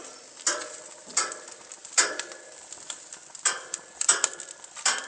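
Metal barbecue tongs clinking against the grill grate as chicken drumsticks are picked up and turned, about seven sharp clinks, each with a short metallic ring.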